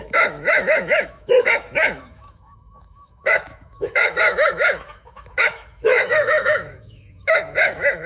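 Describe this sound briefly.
Puppy barking in quick runs of yaps, several barks at a time with short pauses between.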